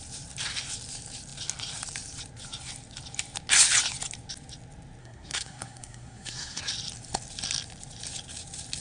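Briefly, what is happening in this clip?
Hands kneading and squeezing wet, gritty red dirt and crushed-brick paste in a plastic bucket.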